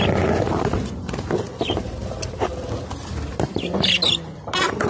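Caged budgerigars and lovebirds chirping and chattering, mixed with fluttering wings and light knocks against the cage.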